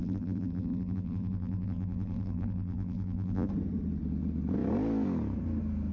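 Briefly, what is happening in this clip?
Can-Am Renegade 1000 XMR ATV's V-twin engine running steadily under way.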